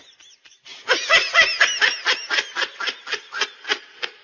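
A person laughing hard in quick, high-pitched bursts, about four or five a second. The laughter is faint at first and breaks out loudly about a second in.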